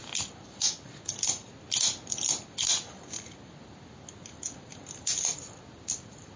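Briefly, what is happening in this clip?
Eafengrow EF966 folding knife being opened and closed by hand several times: a dozen or so sharp clicks as the blade snaps open and shut, in two clusters.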